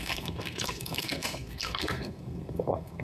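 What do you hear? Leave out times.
Langoustine shells crackling and snapping as they are twisted and peeled apart by hand, in bursts of quick clicks, with biting and chewing of the tail meat. The langoustines are not fully thawed, so the meat is hard to pull out of the shell.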